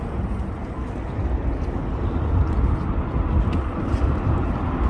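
Steady low rumble of distant city traffic, growing a little louder about halfway through.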